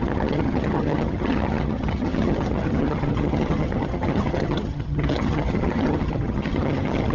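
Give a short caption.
Canyon Strive enduro mountain bike ridden fast down a rough trail: a continuous rumble of tyres over dirt and rock, broken by frequent sharp knocks and rattles from the bike over bumps.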